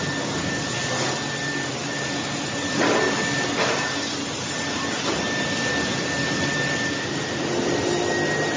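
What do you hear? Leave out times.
Steady machine noise in a metalworking factory.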